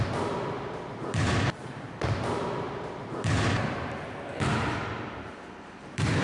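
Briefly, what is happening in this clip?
A basketball bouncing on a gym floor.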